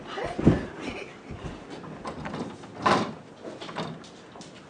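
Knocks and rustling from a glass-fronted wooden display cabinet being opened and its contents handled, with one louder knock about three seconds in.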